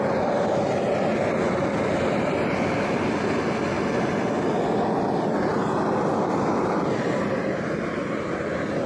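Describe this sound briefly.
Hand-held propane torch burning steadily, its flame played over cedar to char the surface of the wood.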